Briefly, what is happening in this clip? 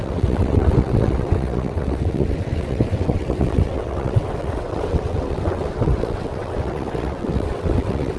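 Sea waves breaking and washing in foam over shoreline rocks, with strong wind buffeting the microphone as a low rumble.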